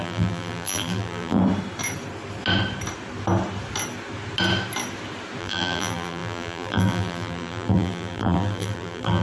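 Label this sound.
dough stretching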